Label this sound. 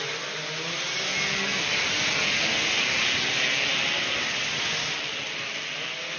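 motorcycle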